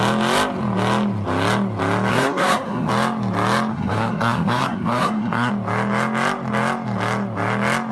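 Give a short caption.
Pickup truck doing a burnout: the engine is held at high revs, rising and falling, while the spinning rear tyres squeal.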